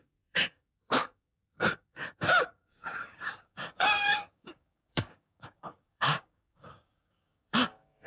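A person gasping and straining: a string of short, breathy vocal bursts, roughly two a second, with silent gaps between them, a few of them briefly voiced.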